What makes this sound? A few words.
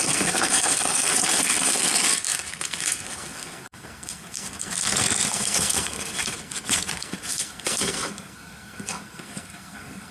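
bag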